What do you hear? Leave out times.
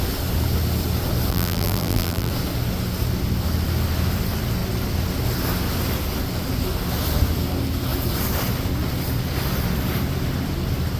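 Steady low drone of a large catamaran ferry's engines under way, mixed with wind buffeting the microphone and the wash of choppy water.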